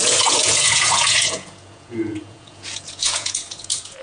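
A rush of running or splashing water for about two seconds, then faint scattered clicks and knocks.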